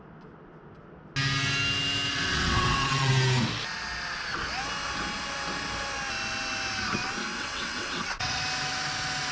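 Cordless power drill drilling into a metal bar clamped in a bench vise. It starts suddenly about one and a half seconds in, its motor whine shifting in pitch as the bit loads and frees, and breaks off for a moment near the end before running on.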